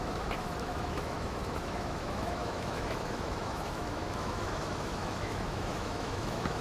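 Busy city street ambience: a steady low rumble of road traffic, with passersby's voices mixed in.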